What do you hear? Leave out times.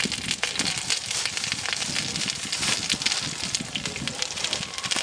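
Small round cakes frying in oil on a wide flat pan, a steady dense sizzling and crackling. Voices sound faintly behind it.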